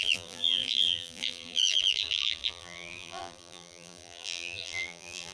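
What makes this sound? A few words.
white-eye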